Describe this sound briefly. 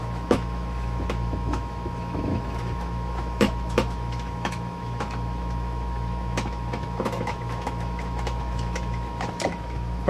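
Scattered clicks and taps of a metal freezer cold plate being fitted and its machine screws started into neoprene blind fasteners, over a steady low machine hum with a faint high tone.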